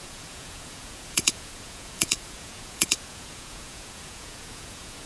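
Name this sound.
computer clicks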